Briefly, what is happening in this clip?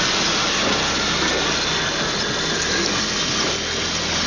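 Traxxas TRX-4 Land Rover Defender RC crawler driving over loose rocks and gravel: the electric motor and drivetrain whine while the tyres crunch and clatter over stones, a steady, dense noise.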